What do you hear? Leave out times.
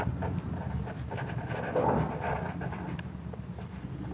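A green pen writing on ruled notebook paper: faint, scratchy pen strokes forming a word.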